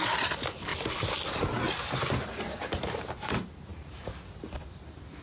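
Paper pages of a sketchbook rustling and crinkling as they are handled and flipped, with many small crackles and one sharp click about three and a half seconds in, then fading to faint handling noise.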